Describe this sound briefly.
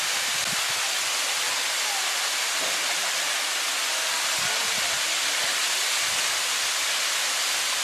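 Steady rushing of water from small waterfalls and the stream in a ravine, an even hiss with no breaks.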